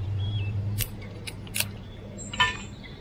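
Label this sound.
campfire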